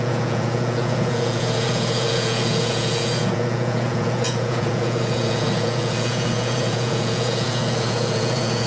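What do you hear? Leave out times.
Wood lathe running with a turning tool roughing the outside of a wet mulberry bowl blank. Under the rough, scraping cut the motor hums steadily. The cutting noise breaks off briefly several times, leaving only the lathe's hum.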